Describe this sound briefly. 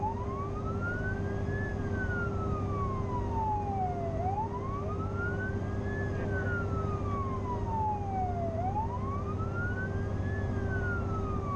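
Fire engine's siren on a steady wail, heard from inside the cab.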